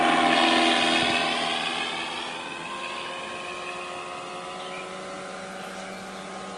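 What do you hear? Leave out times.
Radio-controlled Gipsy Moth model biplane in flight, its Benedini sound module playing a recorded Tiger Moth engine sound over the propeller.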